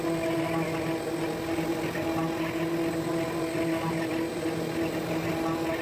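CNC router spindle running at a steady pitch while a fine carving bit cuts a 3D relief into a wooden board, with a rough hiss from the cut.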